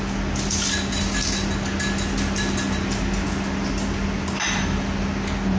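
Chopsticks and spoons clicking against ceramic rice bowls and plates, scattered light clinks with one brief ringing clink about half a second in and a sharper click about four seconds in. A steady low hum runs underneath.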